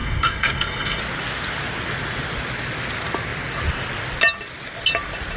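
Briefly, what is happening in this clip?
Light metallic clinks from a stainless camping wood stove.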